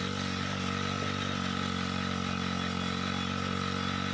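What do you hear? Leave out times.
Small engine idling steadily at an even pitch, with no revving.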